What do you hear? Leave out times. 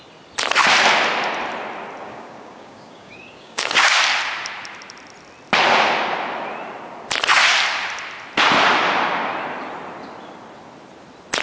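Rifle shots at an outdoor range.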